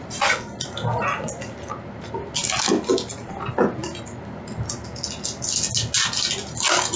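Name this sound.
card pack wrapper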